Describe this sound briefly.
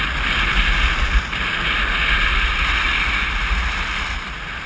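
Wind rushing over the microphone of a skier's action camera on the move, with the steady hiss of skis sliding and carving on packed snow.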